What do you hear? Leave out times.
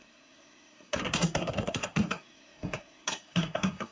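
Computer keyboard typing shell commands.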